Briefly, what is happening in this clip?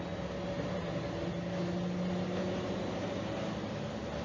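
Mercedes-Benz O345 city bus's diesel engine running under way, its note rising and falling several times as the bus speeds up and slows down.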